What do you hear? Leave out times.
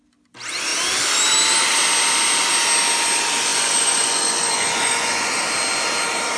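Dyson DC07 upright vacuum cleaner's motor winding down and fading out after being switched off.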